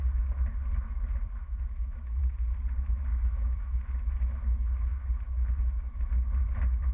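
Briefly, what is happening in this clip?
Off-road 4x4 driving slowly over a rough dirt track: steady engine and drivetrain noise under a heavy low rumble.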